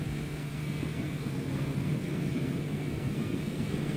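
Extra 300L's six-cylinder engine and propeller throttled back, heard from inside the cockpit as a steady low drone with rushing air. It grows slightly louder as the aircraft is pulled hard through from inverted, diving and gaining airspeed.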